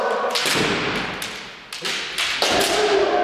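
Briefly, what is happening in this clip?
Kendo sparring: several kendoka give long shouted kiai that slide down in pitch and overlap, cut by a string of sharp cracks from bamboo shinai striking armour and feet stamping on a wooden floor.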